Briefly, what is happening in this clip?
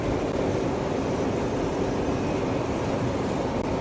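A chamomile cleaning and sorting line running: an inclined cleated conveyor and a vibrating sieve table driven by electric motors make a steady mechanical din with a low hum underneath.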